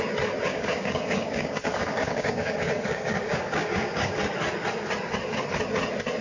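Handheld blowtorch flame running steadily with a rapid flutter, played over a wet acrylic pour to bring up cells.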